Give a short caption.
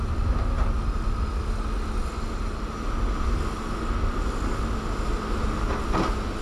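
Diesel engines of heavy road-construction machinery, a motor grader with a dump truck and an excavator close by, running steadily in a low rumble, with a few sharp knocks from the working machines.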